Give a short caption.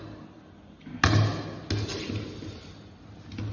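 A steel serving spoon knocking and scraping in a ceramic bowl of pork curry, with the bowl bumping on the table.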